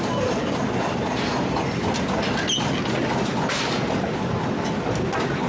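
Escalator and shopping-cart conveyor running with a steady mechanical rumble, a shopping cart riding on it and rattling, with a few sharp clacks, the loudest about three and a half seconds in.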